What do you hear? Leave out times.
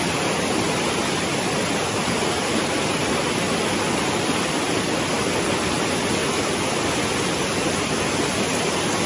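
Shallow rocky mountain stream rushing and splashing over boulders in small cascades.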